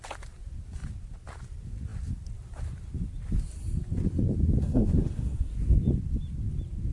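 Footsteps crunching on dry dirt and gravel at a steady walking pace, over a low, uneven rumble that grows louder in the second half.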